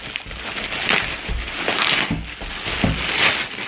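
Clear plastic wrapping crinkling and rustling as it is handled and slit open with a box cutter, with a few louder crackles.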